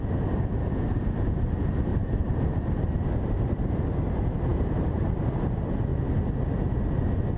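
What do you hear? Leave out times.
Subaru BRZ tS driving at speed, a loud, steady rush of wind and road noise with the engine underneath.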